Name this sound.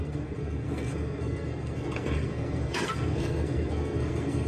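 brake shoe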